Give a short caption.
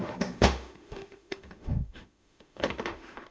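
Hard plastic toy kitchen pieces clacking and knocking as they are handled and packed into a plastic carry case, in irregular clicks and taps, with the case's lid snapped shut.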